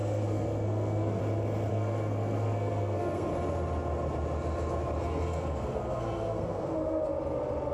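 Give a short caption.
Cummins ISL diesel engine and Allison B400 automatic transmission of a New Flyer D40LF bus, heard from inside the cabin while under way.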